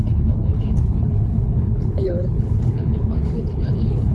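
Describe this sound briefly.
Moving car heard from inside the cabin: a loud, steady low rumble of road and engine noise.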